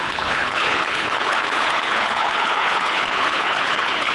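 A crowd of guests applauding steadily, many hands clapping at once in a large church.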